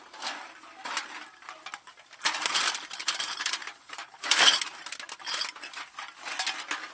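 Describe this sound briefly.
Empty glass bottles clinking and rattling against each other in irregular clusters with short pauses, heard at a distance.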